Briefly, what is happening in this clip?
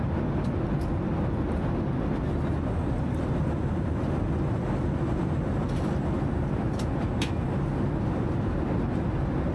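Steady low roar of an airliner cabin in flight, from engine and airflow noise, with a few faint clicks.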